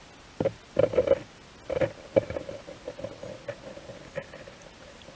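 Underwater drone's thruster motors whirring in short bursts: several brief whirs from about half a second in, then a lighter pulsing hum at one pitch, and a louder burst at the very end.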